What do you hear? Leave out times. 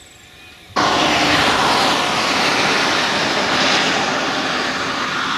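Three Pacific National 82 class diesel-electric locomotives hauling an empty coal train.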